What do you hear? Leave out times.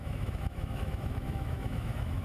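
Touring motorcycle engine running under way, heard from the bike with heavy wind and road rush.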